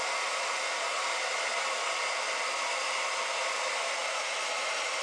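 Handheld hair dryer blowing steadily on its high setting.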